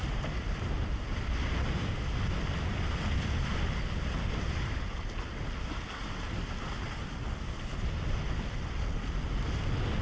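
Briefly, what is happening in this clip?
Wind buffeting the camera microphone, with water rushing and splashing against a Bic Bamba raceboard as it sails across choppy water under a windsurf sail.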